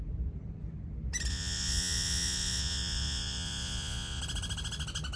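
A squirrel's long, rapid trilled call, starting about a second in, sinking slightly in pitch and stopping near the end.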